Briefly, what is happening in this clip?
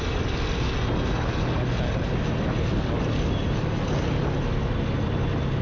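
A Yamaha motorcycle's engine running at a steady cruise, under a continuous rush of riding wind on the camera microphone. The sound is loud and even throughout, with no sudden events.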